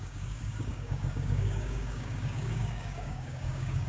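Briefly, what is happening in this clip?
Diesel engine of a loaded six-wheel dump truck revving in surges as it reverses.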